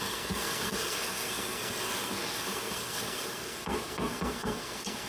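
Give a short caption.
Browned ground beef sizzling faintly in a hot Instant Pot stainless steel inner pot.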